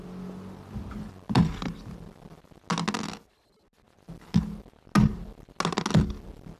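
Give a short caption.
Backgammon checkers clacking down and sliding across a wooden board as moves are played, in irregular sharp knocks with a few short scrapes, and a pair of dice thrown onto the board.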